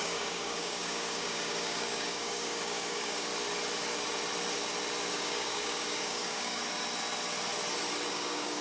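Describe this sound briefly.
Countertop blender running steadily, puréeing fried chiles and green tomatoes into salsa.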